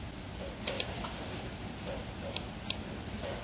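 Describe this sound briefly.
Computer mouse buttons clicking.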